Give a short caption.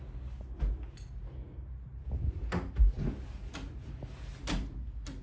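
Irregular taps and knocks, about ten of them, from a long white cane and footsteps while someone walks through a small room, with low thumps under them.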